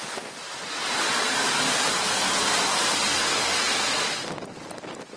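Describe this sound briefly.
Storm wind gusting and buffeting the microphone with a rushing noise.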